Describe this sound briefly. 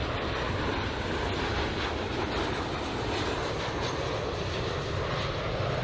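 Boeing 737-8Z6 (BBJ2) jetliner on final approach to land, its CFM56 turbofan engines running as a loud, steady rush of jet noise.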